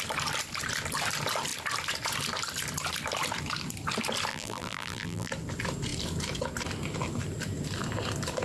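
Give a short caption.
Wet hands rubbing and squeezing a soaked bar of Dermythol Green soap in a basin of water: dense squelching, sloshing and crackling of lather.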